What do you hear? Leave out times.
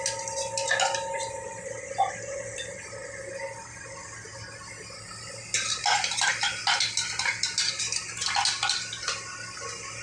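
Food sizzling in a steel kadai on a gas stove.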